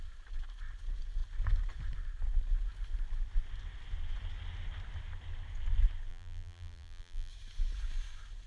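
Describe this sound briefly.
Downhill mountain bike descending a dirt trail at speed: a steady low rumble of wind buffeting the handlebar-mounted action camera and the tyres on the ground, with a few knocks as the bike hits bumps.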